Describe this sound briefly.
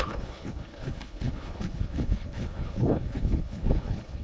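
Road bike climbing a steep hill.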